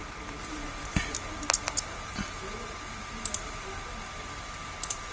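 Computer mouse clicks, a few scattered single clicks and some in quick pairs, over a faint steady high tone.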